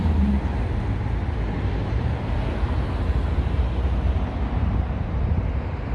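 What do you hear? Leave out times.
Road traffic running past on a busy street, a steady rumble of vehicle engines and tyres.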